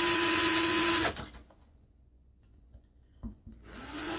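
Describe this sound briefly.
Cordless drill with a small bit run in three short bursts against a painted panel, scratching the paint to mark three screw-hole spots.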